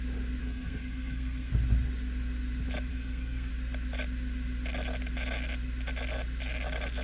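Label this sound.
hard drive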